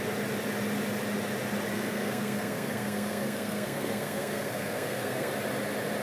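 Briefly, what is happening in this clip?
Diamond DA40 single-engine light aircraft in cruise, heard from inside the cabin: a steady engine and propeller drone with a strong low hum and airflow hiss above it.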